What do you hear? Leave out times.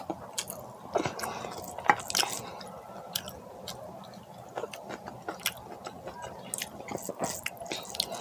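Close-miked chewing and wet mouth smacks of a person eating curried rice by hand, with squelching as fingers squeeze rice and curry together. Many short sharp clicks and smacks, irregular, throughout.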